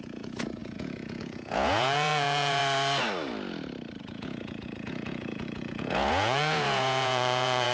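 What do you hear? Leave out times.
Chainsaw cutting the undercut in a standing tree.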